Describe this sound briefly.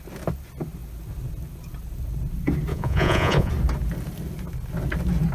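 Low steady engine rumble of the tow plane taking up the slack in the tow cable, heard muffled through a glider's closed canopy, with faint clicks and creaks from the cockpit.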